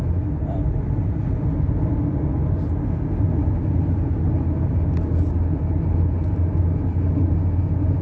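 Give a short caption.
Mazda CX-5 heard from inside the cabin, accelerating at highway speed: a steady low rumble of engine and road noise.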